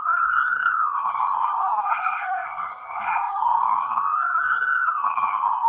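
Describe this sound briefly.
Police car siren wailing.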